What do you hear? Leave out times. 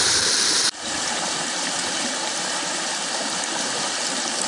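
Rain-swollen stream of muddy water rushing over a rock slab: a steady rush of water whose tone changes abruptly a few times.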